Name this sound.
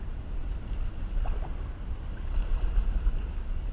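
kayak paddle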